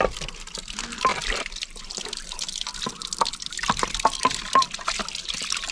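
Liquid dripping and splashing: irregular small plinks and clicks.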